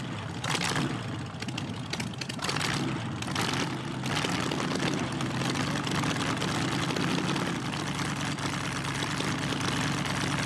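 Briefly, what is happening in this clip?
Streamliner C-16's inline 16-cylinder engine, built from two Buick straight-eights joined end to end, running while the car stands still.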